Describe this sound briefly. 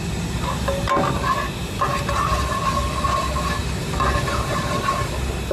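A plastic spatula stirring and scraping cooking oil around a nonstick wok as it heats on a portable gas stove. There are a couple of sharp taps first.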